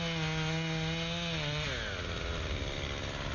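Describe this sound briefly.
Chainsaw running in a felling cut through a standing tree's trunk, its engine speed dipping and recovering several times as the bar loads in the wood.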